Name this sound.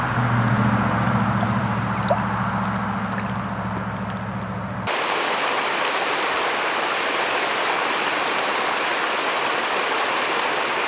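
water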